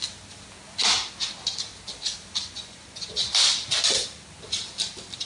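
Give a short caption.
Standard Schnauzer puppy scampering and playing with toys on a hardwood floor: an irregular run of short scuffs, taps and claw clicks.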